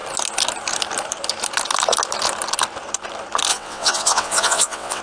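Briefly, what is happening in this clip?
Plastic screen bezel and trim of a Lenovo laptop being pressed back onto the lid by hand, the clips snapping into place: a string of faint, irregular clicks and crackles.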